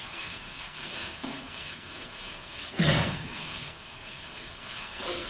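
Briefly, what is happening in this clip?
Cloth wiping chalk off a chalkboard in quick, repeated rubbing strokes.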